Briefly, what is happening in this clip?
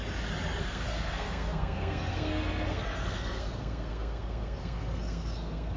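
Outdoor city ambience.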